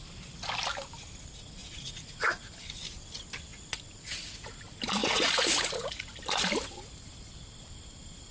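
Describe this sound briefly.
A fish thrashing at the surface of shallow muddy water, splashing in a few separate bursts.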